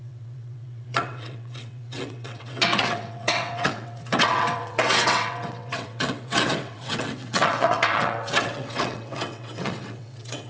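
Steel fuel tank strap being worked up into place under the truck: irregular metal clanks, knocks and scraping, some with a short ringing, over a steady low hum.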